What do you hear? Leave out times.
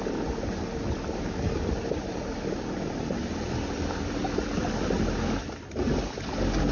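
Steady rush of moving water around a small boat, with wind buffeting the microphone.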